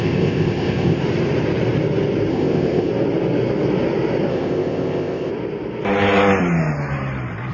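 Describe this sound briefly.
Ducati superbikes racing past at high revs, their engines a steady drone.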